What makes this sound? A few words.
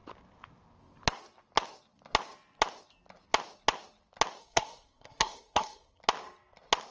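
pistol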